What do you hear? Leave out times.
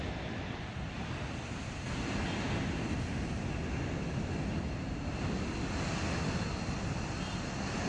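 Boeing 737-900ER's twin CFM56-7B turbofan engines at takeoff thrust as the jet accelerates down the runway and lifts off: a loud, steady, deep rushing noise.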